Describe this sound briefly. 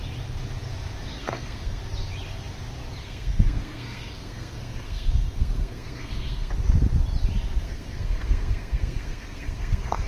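Outdoor ambience: scattered short bird chirps over a steady low hum.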